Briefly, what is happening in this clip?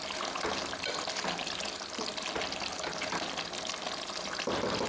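A wooden spatula stirs chicken curry in a thin tomato gravy in an aluminium pot, giving wet sloshing with light scrapes against the pot.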